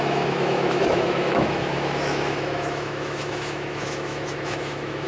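Steady low hum of the 2016 Toyota RAV4's engine idling. Two short knocks from things being handled come about a second and one and a half seconds in.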